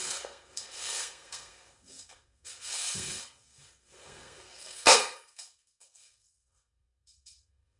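Hands rubbing and sliding over a large sheet of fabric, a few short swishes in the first three seconds or so, then a single sharp, loud click about five seconds in.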